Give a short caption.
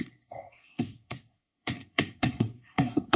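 Chicks pecking at crumbled feed on the plastic floor of a box: rapid, irregular tapping.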